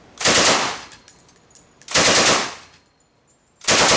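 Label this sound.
machine gun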